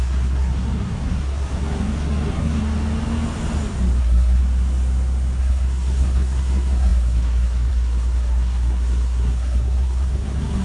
Soundscapes > Urban
The sound of being aboard a bus driving through a city
City, Trolley, Bus, Driving